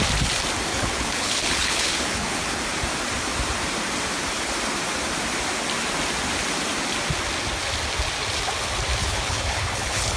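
Steady rushing hiss of ground-level splash-pad fountain jets spraying water onto stone paving.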